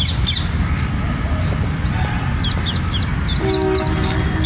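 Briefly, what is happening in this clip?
Birds chirping and calling.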